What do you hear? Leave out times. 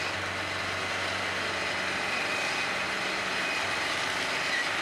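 Type 87 self-propelled anti-aircraft gun's engine running steadily at idle with a low hum.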